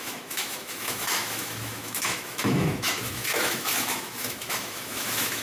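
Thin plastic film crinkling and rustling in irregular crackles as it is gripped and pulled off a new stove by hand, loudest about two and a half seconds in.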